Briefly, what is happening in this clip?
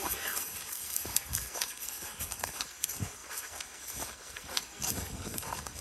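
Hurried footsteps through grass and brush.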